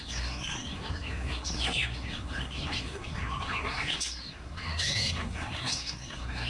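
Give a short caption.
Caged canaries chirping and calling: many short, quick chirps that glide up and down, overlapping at an uneven pace.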